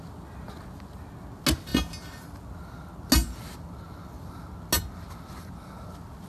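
Steel dig bar knocking four times as it is jabbed and levered around a stuck concrete septic tank lid, two quick hits close together, then a louder one with a short metallic ring, then a last one near the end.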